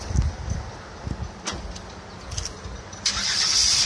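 A 2011 Chevrolet Camaro running at idle, heard as a low, uneven rumble from its customized wide-mouth exhaust.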